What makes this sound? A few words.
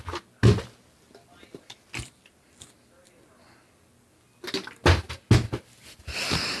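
water bottle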